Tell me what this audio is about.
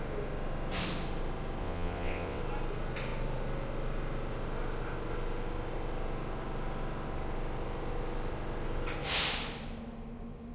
Subway Train Arriving to Station (NYC)
Sound of an NYC subway train arriving to station.
*If an MTA announcement is included in this recording, rights to use the announcement portion of this audio may need to be obtained from the MTA and clearance from the individual making the announcement.
departure, platform, underground, Spanish-announcement, train-station, ambiance, field-recording, subway-platform, New-York-City, subway-announcement, station, MTA, arrival, west-side, NYC, announcement, IRT, railway-station, train, metro, 1-train, transit, railway, departing, subway